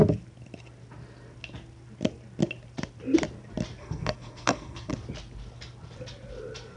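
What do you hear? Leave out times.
Popcorn being chewed close to the microphone: scattered crisp crunches and mouth clicks, with hands rustling in the bowl.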